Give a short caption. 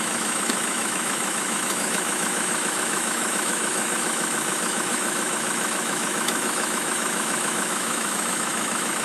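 An engine idling steadily, with a steady high whine above it and a few faint knocks as shovels and hoes work the soil of a grave.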